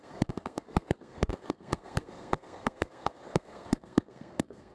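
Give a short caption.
Vulcan 1051 Compound X firework cake firing continuously.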